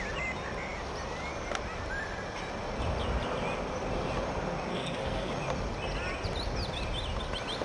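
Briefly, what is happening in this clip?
Outdoor ambience: small birds chirping in short, repeated calls over a steady low rumble of wind noise.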